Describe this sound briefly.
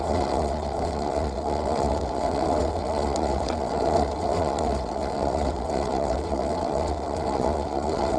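Riding noise picked up by a bicycle-mounted rear-facing camera: wind rushing over the microphone and road rumble through the frame, steady.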